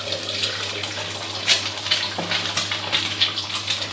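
A chicken egg frying in very hot oil in a wok: a loud, steady sizzle with scattered pops and crackles as the white bubbles and sets.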